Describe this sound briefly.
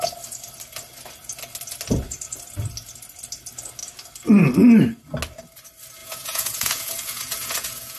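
Sliced garlic frying in canola oil in a pan.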